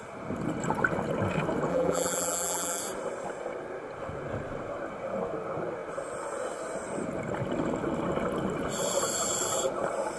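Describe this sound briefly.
Scuba diver breathing through a regulator underwater.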